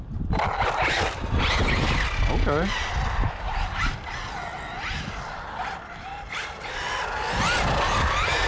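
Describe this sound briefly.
Electric RC truck, a Traxxas Rustler 4x4 with a brushless 2200KV motor, driving around on pavement.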